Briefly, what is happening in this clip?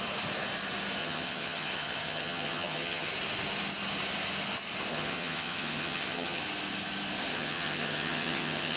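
CNC router with a linear tool changer running, a steady rush of machine and dust-extraction noise.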